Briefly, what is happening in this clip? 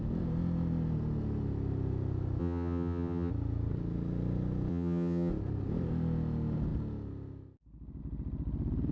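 Ducati Hypermotard 939's L-twin engine heard from the rider's seat while riding. The engine note rises and falls over and over with throttle and gear changes.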